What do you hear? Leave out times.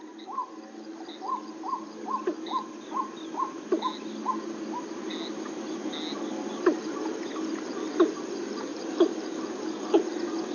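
Male watercock calling.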